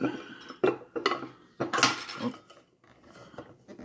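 A stainless steel insulated tumbler being handled with its plastic lid and slip-on handle: several short knocks and clicks, with one sharp metallic clink about two seconds in that rings briefly.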